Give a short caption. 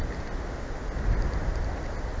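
Wind buffeting an outdoor microphone.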